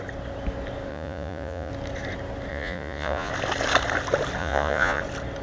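A hooked largemouth bass splashing and thrashing at the pond's surface as it is reeled toward the bank, in a cluster of splashes about three seconds in. A few light knocks come near the start.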